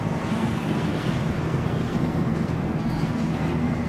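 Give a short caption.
Airbus A330-300's twin Rolls-Royce Trent 700 turbofans at takeoff power as the airliner climbs away: a loud, steady, deep rumble.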